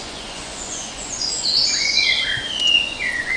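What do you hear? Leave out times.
Small songbirds chirping and singing in quick repeated phrases over a steady soft outdoor hiss.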